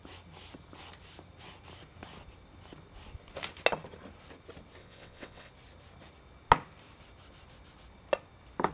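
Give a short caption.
Cotton cloth rubbing stain into a bare wooden box, with scattered sharp knocks as the box is handled and turned on the table.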